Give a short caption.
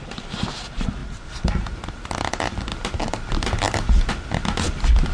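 Light clicks and rustling of a circular knitting needle and yarn being handled as stitches are slid along the cable onto the needle.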